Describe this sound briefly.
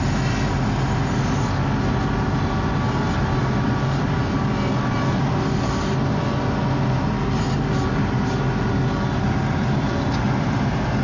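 ASV RT-40 compact track loader's diesel engine running steadily, heard from inside the cab as the loader works dirt with its bucket.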